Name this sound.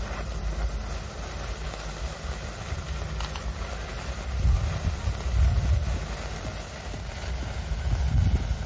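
sparkler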